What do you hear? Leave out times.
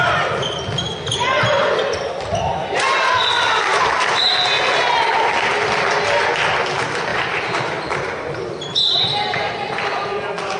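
Sounds of an indoor handball match: the ball bouncing on the hall floor amid players' and spectators' shouting voices, echoing in the sports hall.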